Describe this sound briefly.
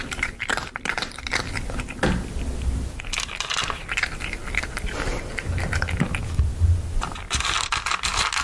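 A cat crunching and chewing dry kibble, a dense run of crisp crunches that barely lets up.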